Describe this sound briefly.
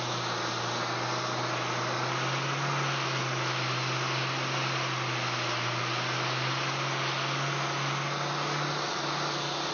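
3M six-inch random orbital air sander, on a dust-extraction hose, running against a solid-surface countertop, its pitch stepping up and down a little as it is worked.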